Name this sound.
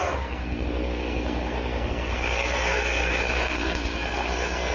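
chainsaw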